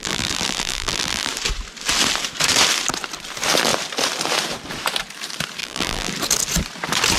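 Footsteps crunching through dry fallen leaves and twigs on a forest floor, at a walking pace of roughly one step a second.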